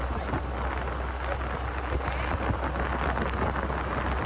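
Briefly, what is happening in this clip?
Wind buffeting the microphone on a moving open Willys Jeep, with a steady low rumble from the vehicle and road underneath.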